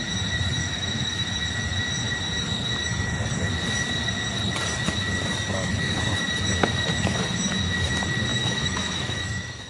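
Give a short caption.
Steady high-pitched insect drone, holding one pitch with overtones, over a low outdoor rumble.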